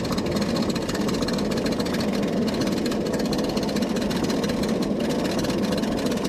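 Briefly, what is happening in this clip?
Roller coaster chain lift hauling a single-rail RMC Raptor train up the lift hill: a steady mechanical rumble with a fast, even rattle of clicks.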